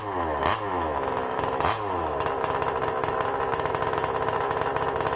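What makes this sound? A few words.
RC buggy engine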